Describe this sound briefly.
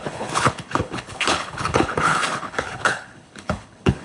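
Plastic wrapping on a trading-card box crinkling and tearing as it is opened.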